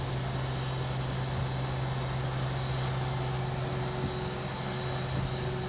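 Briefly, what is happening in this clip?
Standing locomotives running at idle: a steady low drone with a fainter steady higher tone above it, unchanging throughout.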